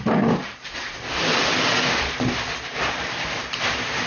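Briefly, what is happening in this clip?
Flaps of a large cardboard shipping carton being pulled open: cardboard scraping and rustling, with several dull knocks.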